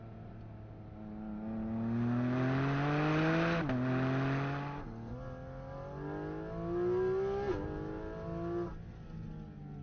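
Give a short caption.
Porsche 718 Cayman GT4 RS's naturally aspirated 4.0-litre flat-six revving hard through upshifts, each a climbing note cut off by a sharp drop in pitch.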